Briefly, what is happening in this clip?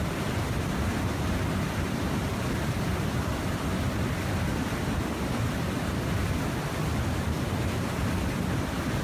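Steady rush of water driving a small water turbine, a constant loud hiss with no change in level.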